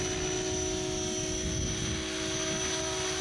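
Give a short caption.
Electric Align T-Rex 600 RC helicopter in flight: a steady motor-and-gear whine over the chop of the rotor blades, growing louder and softer as it flies nearer and farther away.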